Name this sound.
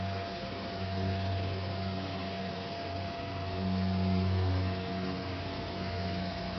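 wind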